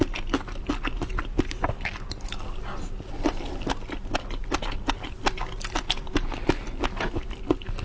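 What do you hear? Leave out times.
Close-miked chewing and crunching of seafood: a dense, irregular run of crisp clicks and wet mouth sounds.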